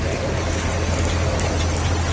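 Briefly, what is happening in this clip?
Steady low engine hum of small motorboats passing on a canal, under open-air city ambience.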